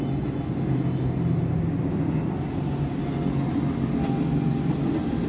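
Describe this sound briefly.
A KRL commuter electric multiple unit, a former JR 205 series, running along the platform with a steady rumble of wheels on rails.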